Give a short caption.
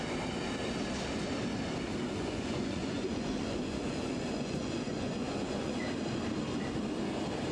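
Intermodal freight train of tank containers and trailers on flat wagons approaching and rolling past, its wheels running on the rails.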